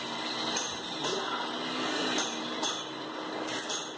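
Scattered light taps and clicks, about six in four seconds, from a laminated wooden wardrobe door being handled and fitted, over a steady background hiss.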